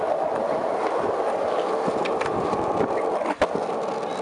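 Skateboard wheels rolling over pavement in a steady rumble. A sharp clack of the board comes about three and a half seconds in, and a smaller click near the end.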